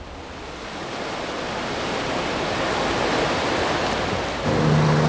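Sea water washing and lapping, fading in and slowly growing louder. A low steady hum joins about four and a half seconds in.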